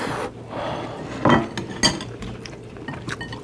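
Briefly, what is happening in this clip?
Eating sounds from a bowl of jjapaghetti noodles.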